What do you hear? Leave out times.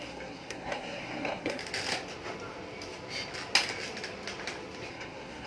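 Cockatiels pecking and stepping on a tiled floor.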